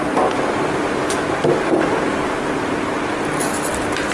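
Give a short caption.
Metal spoon clinking against a glass jar and a plastic tray while chopped fruit is spooned into the jar. There are a handful of light knocks in pairs.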